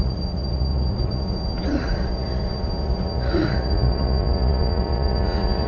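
Steady electric-sounding hum with a thin high whine above it and a low rumble beneath: a tense sound-design drone. Two faint, brief soft sounds rise over it about one and a half and three and a half seconds in.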